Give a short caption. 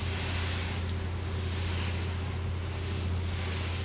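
Steady low drone of a large Amazon passenger riverboat's engine running under way, with water rushing along the hull and wind buffeting the microphone in several gusts.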